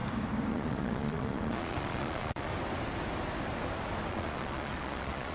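Steady outdoor background noise with a few faint, short bird chirps; the noise drops out for an instant about two seconds in, and a brief sharp noise comes just before the end.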